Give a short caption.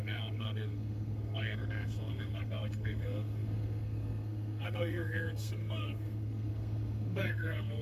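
Steady low engine and road drone inside the cab of a 2001 Dodge pickup cruising down the road, holding even throughout, with faint talking coming and going over it.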